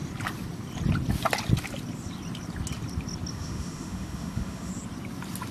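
Hands sloshing and squelching through shallow muddy water, with a few sharper splashes in the first two seconds. A high, rapid chirping runs in the background from about two seconds in to about five.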